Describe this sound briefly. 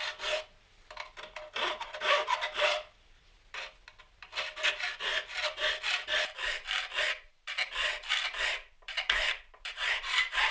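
Triangular saw file rasping across the teeth of a saw blade clamped in a wooden saw vise: sharpening the saw.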